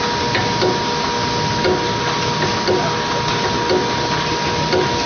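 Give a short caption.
Intermittent lid plugging machine running.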